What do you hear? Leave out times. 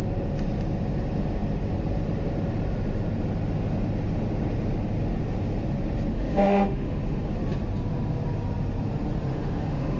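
Steady drone of a Peterbilt rollback tow truck's diesel engine and road noise, heard inside the cab at highway speed.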